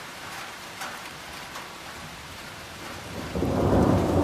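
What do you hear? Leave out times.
Steady rain falling.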